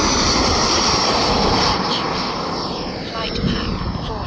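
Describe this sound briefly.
Twin JetFan 110 electric ducted fans of a large RC jet at full power on a no-flap takeoff run.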